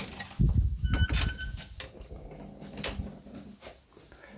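A hotel room door being opened by its metal lever handle: sharp latch clicks, then heavy thuds and rumble as the door is pushed open, with a brief high-pitched tone about a second in. Quieter handling noise and a single click follow.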